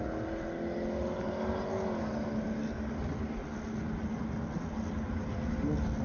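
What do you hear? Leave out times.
Chevrolet C8 Corvette's V8 accelerating hard from a standing start.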